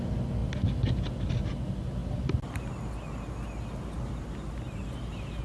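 Freight train cars rolling past with a low rumble and a few sharp clanks of wheels and couplings. In the second half a small bird chirps over and over.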